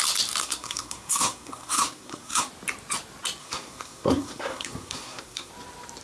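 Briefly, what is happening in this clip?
Someone biting into and chewing ketchup-flavoured potato chips: runs of sharp crunches.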